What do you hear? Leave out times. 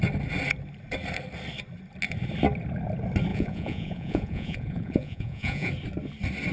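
Muffled underwater noise recorded by a GoPro inside its waterproof housing: a steady low wash of water with frequent small knocks and clicks as the camera is moved and bumped.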